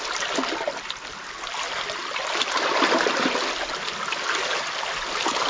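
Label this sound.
waves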